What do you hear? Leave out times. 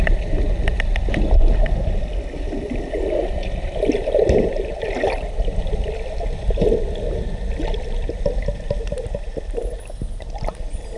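Underwater water noise in a camera housing: gurgling and sloshing.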